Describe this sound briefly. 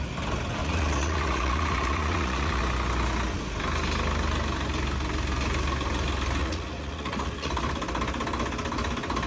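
Swaraj 855 FE tractor's three-cylinder diesel engine running as it is driven down steel loading ramps off a trailer.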